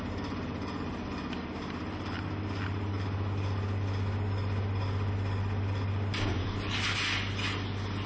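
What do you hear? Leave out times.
Film scanning machine running with a steady low hum.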